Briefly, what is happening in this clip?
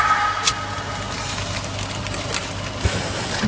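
Vertical form-fill-seal bagging machine running.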